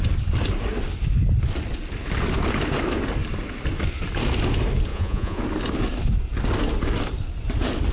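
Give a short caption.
Mountain bike descending a dirt trail at speed: a continuous low rumble of wind buffeting and tyres rolling on dirt, broken by frequent knocks and thumps as the bike rattles over bumps and lands small jumps.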